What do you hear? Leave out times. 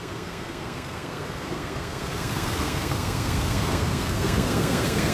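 Wind gusting, a rushing noise with a low rumble of wind on the microphone.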